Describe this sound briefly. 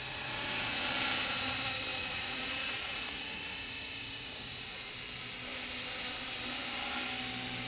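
Radio-controlled Guru Z model helicopter flying on 8-degree wooden rotor blades: a high whine over a lower rotor hum, its pitch wavering up and down as the heli manoeuvres.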